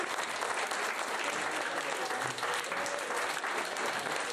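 Crowd applauding steadily, a dense clatter of many hands clapping, with a few voices faint under it.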